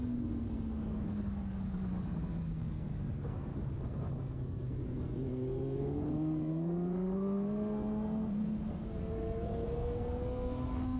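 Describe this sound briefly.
Yamaha R1's inline-four engine heard on board at speed over heavy wind rush. Its pitch falls away as the rider slows for a corner.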